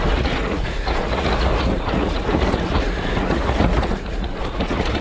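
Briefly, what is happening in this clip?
Scott Ransom full-suspension mountain bike descending a rocky trail: wind rushing over the camera microphone, with the tyres crunching over rock and the bike rattling and clacking over the bumps.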